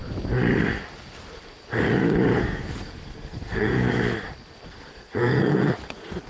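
A person's deep, drawn-out breathing groans, five in a row about every second and a half, like a lurking monster's heavy breathing.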